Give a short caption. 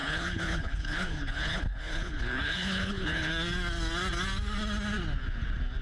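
Dirt bike engine under hard throttle, heard from the bike itself. Its pitch climbs and drops again and again as the rider accelerates, shifts and eases off.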